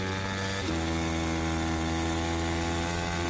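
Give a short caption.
Onboard sound of a 300-class superstock race motorcycle's engine revving high, around 10,000 to 13,000 rpm.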